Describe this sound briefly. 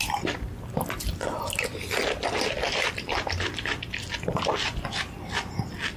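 Close-up chewing and biting of watermelon hwachae: spoonfuls of watermelon chunks, banana slices and small jelly cubes in cold fruit punch, eaten with a steady run of crunchy, wet mouth clicks and crackles.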